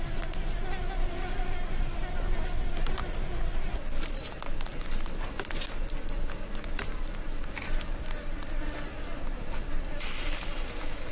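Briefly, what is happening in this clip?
Scattered clicks and a brief rustle as a roast pig head on a wooden spit is handled.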